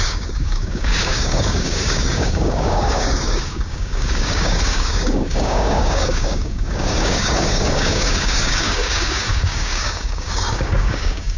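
Heavy wind buffeting an action camera's microphone while skiing fast downhill, mixed with skis hissing and scraping over snow in surges as the turns come. The sound cuts off suddenly near the end.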